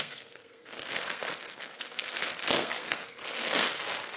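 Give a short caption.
A plastic grocery bag crinkling and rustling in irregular bursts as it is handled and pulled open.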